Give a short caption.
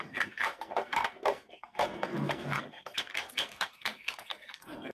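Close-miked biting and chewing of a hard white crunchy food: dense runs of crackling crunches, broken by a few short pauses.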